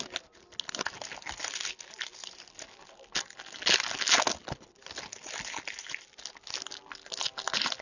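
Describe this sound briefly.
Foil trading-card pack wrappers crinkling and crumpling in the hands.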